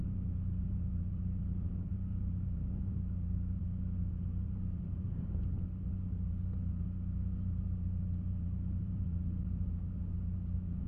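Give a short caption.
A vehicle engine running at a steady speed, a constant low drone with road or wind noise.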